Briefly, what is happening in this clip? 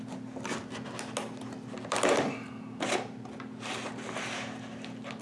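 Thin plastic takeout container being pried open by hand: the clear lid crackling and clicking against its black base.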